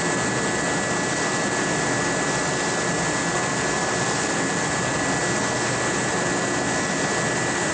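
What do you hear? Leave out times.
A Kintetsu 7000 series electric train standing at an underground platform, its on-board equipment running with a steady hum and a thin, steady high whine.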